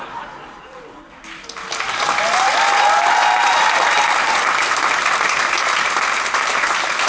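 Audience applause: after a quieter lull it starts about one and a half seconds in, swells quickly and holds steady.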